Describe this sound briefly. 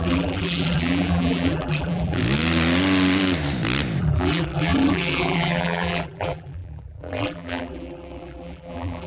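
450cc-class dirt bike engine revving hard on a hillclimb run, its pitch rising and falling again and again with throttle and gear changes.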